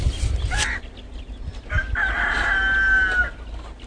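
A rooster crowing once, a single long call starting about two seconds in and lasting over a second. Before it, in the first second, there is a short stretch of rustling noise.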